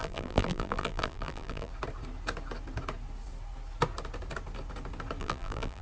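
Metal spoon clicking and scraping against a thin plastic cup while stirring pudding powder into hot water, with rapid, irregular taps.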